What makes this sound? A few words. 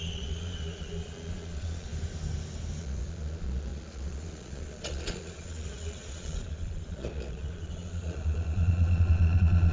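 engine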